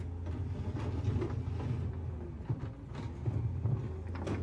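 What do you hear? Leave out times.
Compact track loader's diesel engine running steadily while its bucket scrapes up and dumps brick pavers, with repeated knocks and clatter of the bricks.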